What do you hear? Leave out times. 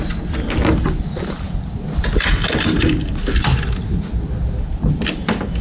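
Steel link chain of a fold-down table rattling and clinking as it is handled and hooked, in irregular bursts of sharp clinks.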